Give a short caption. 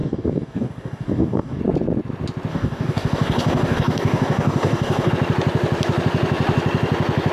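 Motorcycle engine idling steadily with a fast, even beat after the bike comes to a stop.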